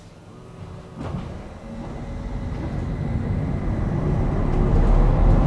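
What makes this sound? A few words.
tram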